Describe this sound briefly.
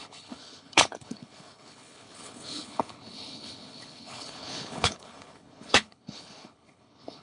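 Axe chopping firewood: about five sharp strikes at irregular intervals, with fainter knocks between them.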